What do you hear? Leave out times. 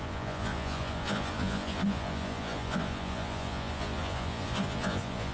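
Gentle, steady rain on corrugated roofing sheets.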